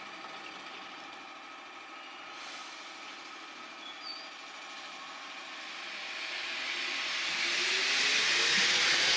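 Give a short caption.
An electric train draws close.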